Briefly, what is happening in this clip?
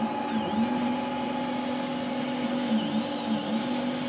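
Robo3D desktop 3D printer running a print. Its stepper motors whine at pitches that shift as the print head moves, over a steady hum.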